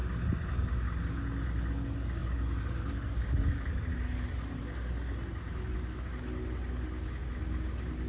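Steady low street rumble with a few faint knocks.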